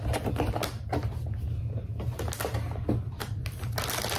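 Cardboard mochi box and plastic packaging being handled: a string of light taps and knocks, turning to plastic crinkling near the end, over a steady low hum.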